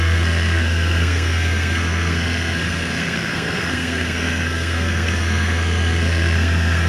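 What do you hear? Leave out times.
Seaplane's turboprop engines heard from inside the cabin in cruise.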